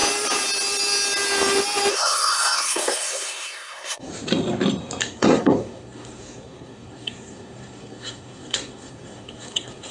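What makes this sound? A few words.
angle grinder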